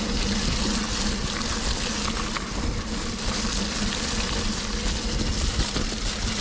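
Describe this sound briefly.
Wind blasting the action camera's microphone as a mountain bike rides fast over a rough, wet dirt trail, with the bike and tyres rattling over the ground.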